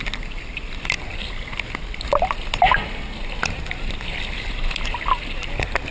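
Sea water sloshing against a GoPro's waterproof housing held at the surface, with sharp irregular taps and short gurgles as small waves wash over it, and a louder splash near the end as it dips under.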